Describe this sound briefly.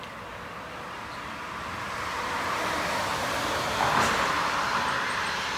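Street traffic.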